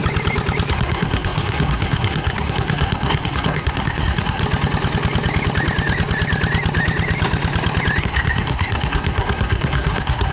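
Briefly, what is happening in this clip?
Two-wheel hand tractor's single-cylinder diesel engine running steadily with a rapid, even chug as it drives its cage wheels through sticky paddy mud.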